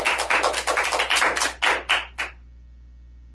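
Applause from a small audience: distinct, sharp hand claps in quick succession that die away about two and a half seconds in.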